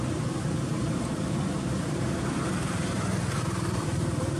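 A motor running steadily, a low even hum under a noisy hiss with no change in pitch.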